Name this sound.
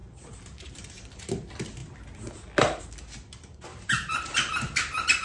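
squeaky toy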